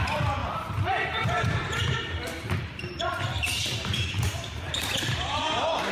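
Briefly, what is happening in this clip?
Floorball play in a sports hall: repeated sharp clicks and knocks of sticks and the plastic ball, and footsteps thudding on the court floor, with players' and spectators' voices calling out.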